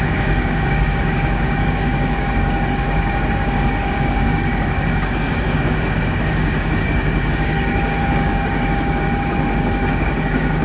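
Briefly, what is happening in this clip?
Cabin noise inside a twin-engine Bell 230 helicopter on its landing approach: steady drone of the rotors and turboshaft engines with a constant high whine, even in loudness throughout.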